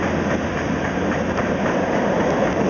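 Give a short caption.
CSX phosphate train of hopper cars rolling through a grade crossing: a steady rumble with the clack of wheels over the rails.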